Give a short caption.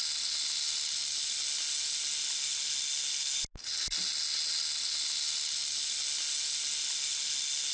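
Two short vulture calls.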